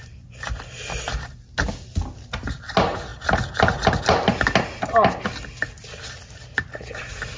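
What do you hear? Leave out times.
Brush scrubbing inside a foam-soaked steel lawn mower wheel rim and hub.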